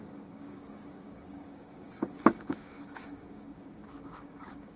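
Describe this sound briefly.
Paintbrush stroking and dabbing oil paint onto canvas in soft, scratchy strokes, with a few sharp taps.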